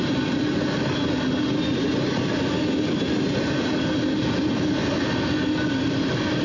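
Freight train of open-top hopper cars rolling steadily past at speed: a continuous, even rumble and rattle of the cars' wheels on the rails.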